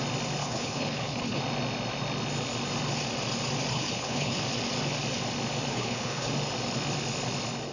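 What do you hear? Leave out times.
Belt grinder running while a 1084 steel knife blank is ground against the abrasive belt: a loud, steady grinding hiss over the motor's hum.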